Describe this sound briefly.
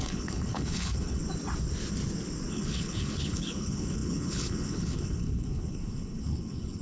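Chickens clucking.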